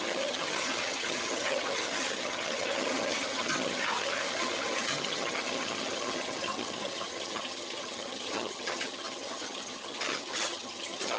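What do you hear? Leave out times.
Stew frying and bubbling in a steel pot on the stove with a steady sizzle, while a metal spoon now and then clicks and scrapes against the pot as it is stirred.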